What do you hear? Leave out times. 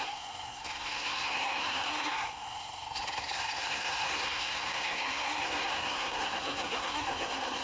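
Wood lathe switched on with a click, its motor whine coming up to speed and running steadily.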